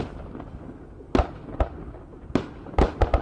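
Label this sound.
fireworks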